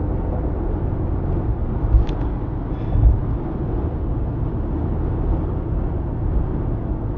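Steady low rumble of a car on the road, heard from inside the cabin, with two brief thumps about two and three seconds in.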